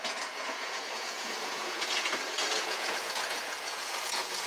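American Flyer #561 model locomotive running on the layout track, a steady whirring rumble of motor and wheels on rail with a few sharp clicks, the loudest near the end. The locomotive's cow catcher touches the track from time to time.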